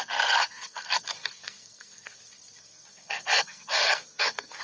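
Small knife slicing through the corrugated cardboard at a box's corner, a series of short rasping strokes: one group in the first second, a few single strokes after it, and another group about three and a half to four and a half seconds in.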